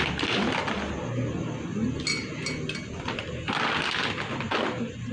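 Plastic packet rustling and crinkling in bursts as it is handled, with a brief high-pitched ring about midway.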